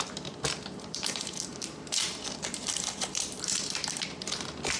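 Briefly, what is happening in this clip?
Plastic wrappers of fun-size Snickers bars crinkling and tearing as they are unwrapped by hand: a long run of small, irregular crackles.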